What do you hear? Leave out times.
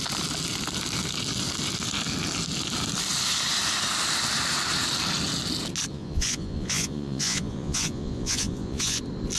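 Oil sizzling in a hot pan as whole lobsters fry in it.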